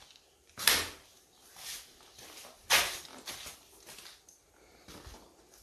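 Two sharp thumps about two seconds apart, each fading within half a second, with fainter knocks in between.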